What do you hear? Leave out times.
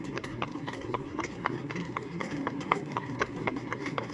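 Norwegian fjord horse in harness, hooves clip-clopping on a gravel road in a quick, even rhythm, over a steady rumble.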